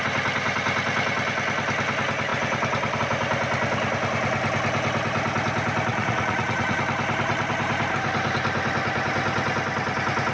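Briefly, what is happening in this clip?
Outrigger bangka boat's engine running steadily under way, with a rapid, even putt-putt of exhaust pulses.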